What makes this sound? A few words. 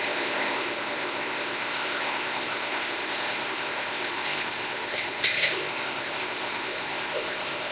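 crab handling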